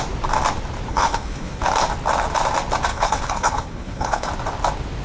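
A 3x3 speedcube being turned in both hands: quick flurries of plastic clicks and clacks from the layers snapping round, with short pauses between the flurries.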